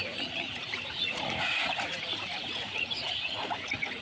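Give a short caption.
Ambient sound of a large herd of black pigs in a muddy pen: scattered animal calls over a dense, chirpy background.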